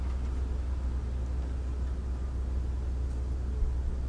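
Steady low hum with room noise, and a single brief knock near the end.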